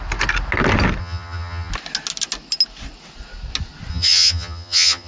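Hand socket ratchet with an 11 mm socket clicking in a series of short bursts, backing out the carburetor's mounting bolts. There are a few scattered clicks first, and the bursts come thickest and loudest in the last two seconds.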